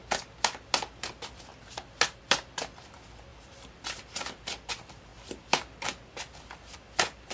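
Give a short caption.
A tarot deck being shuffled by hand.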